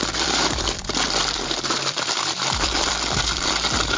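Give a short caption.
Thin clear plastic bag crinkling continuously as hands work it open and slide a small figurine out.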